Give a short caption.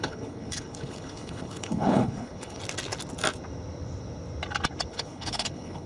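Small metal screws and hardware clinking and clicking at irregular intervals while a plastic hopper is fastened onto a stainless steel hopper flange, over a faint steady hum.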